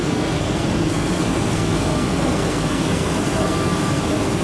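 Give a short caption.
Intorex CNC wood lathe running with its sanding drum working a shaped wooden chair leg: a steady, dense machine noise of motors and abrasion.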